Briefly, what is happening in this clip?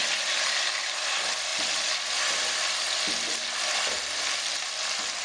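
Chopped tomatoes sizzling in hot mustard oil in a metal kadai, a steady hiss.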